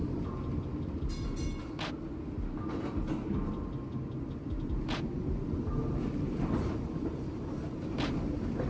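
A 1944 PCC streetcar running along its track, heard from inside the car through an open window: a steady low rumble, with a single sharp click every second or two as the wheels cross rail joints.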